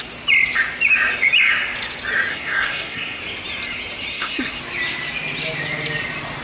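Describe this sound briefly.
Small birds chirping in short runs of quick, high repeated notes, coming in several bursts over a faint steady background.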